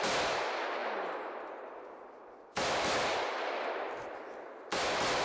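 Three rifle shots fired into the air as a funeral salute, about two and a half seconds apart, each a sharp crack followed by a long echo that fades away before the next.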